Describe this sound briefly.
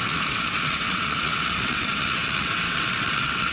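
Motorcycle riding at about 50 to 60 km/h, heard from a camera mounted on the bike: a steady rush of wind over the camera with the engine's drone underneath, unchanging throughout.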